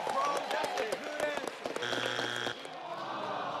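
Contestant family and studio audience shouting and clapping in encouragement, then about halfway through the game-show strike buzzer sounds for under a second, a steady harsh tone that cuts off abruptly: the answer is not on the board, the family's third strike. A crowd groan follows.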